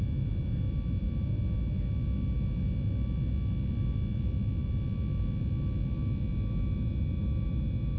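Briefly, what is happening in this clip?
Inside the cabin of a Boeing 737 MAX 8 climbing after takeoff: its CFM LEAP-1B jet engines at climb power give a loud, steady, deep roar with several thin steady whining tones over it.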